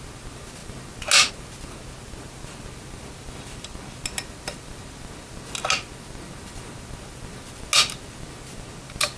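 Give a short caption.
Sharp, short clicks and knocks from a Denix replica blaster with 3D-printed parts being handled and turned over in the hands.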